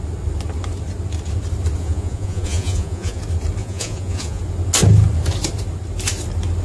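Handling noise at a workbench: light scattered clicks and taps as a thin steel reballing stencil is laid down on tissue among small metal parts, with one sharp knock about four and a half seconds in. A low steady hum sits underneath.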